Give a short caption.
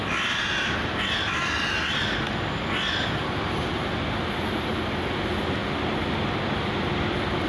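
A crow calling.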